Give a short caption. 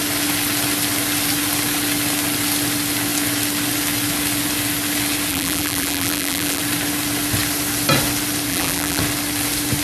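Diced tomatoes and onions sizzling in a frying pan: a steady frying hiss with a steady hum underneath.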